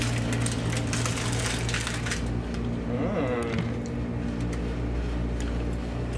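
A steady low electrical hum runs throughout, with a few light clicks near the start. About three seconds in there is a brief wavering pitched sound.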